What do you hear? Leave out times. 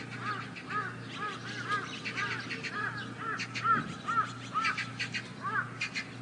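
Many birds calling at once in a dense chorus of short, rapidly repeated chirps.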